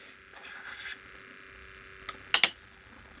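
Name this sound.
maglev motor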